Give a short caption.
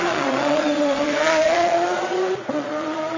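Porsche 911 GT3 rally car's flat-six accelerating hard out of a hairpin, the engine note climbing in pitch through the gears with two upshifts.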